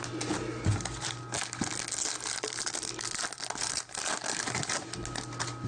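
Trading-card pack wrapper crinkling and tearing as it is opened by hand: a dense run of crackles for about five seconds that dies down near the end.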